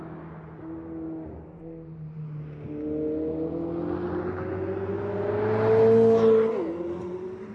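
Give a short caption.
McLaren 765LT's twin-turbo V8 on a race track, revving up under acceleration and falling away on each lift or downshift, over and over.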